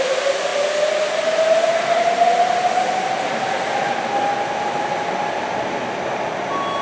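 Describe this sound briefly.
Rubber-tyred Sapporo Subway train accelerating away from the platform.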